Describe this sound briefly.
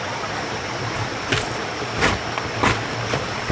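Irregular sharp knocks and taps, bunched in spells of several close together, over a steady hiss and a thin, steady high tone.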